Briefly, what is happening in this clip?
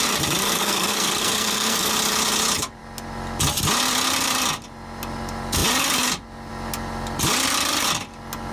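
Air impact driver hammering a self-tapping bolt into a drilled hole in a steel vehicle frame, cutting its threads.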